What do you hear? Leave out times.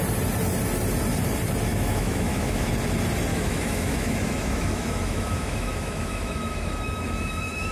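Two HŽ class 2062 diesel-electric locomotives pass close by hauling tank wagons: a loud, steady engine and rail rumble.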